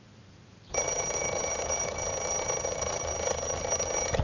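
Twin-bell alarm clock ringing: it starts about half a second in, rings steadily for about three and a half seconds and cuts off suddenly.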